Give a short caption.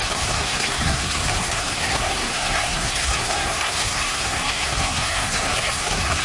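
River rapids rushing over rocks: a steady wash of water noise.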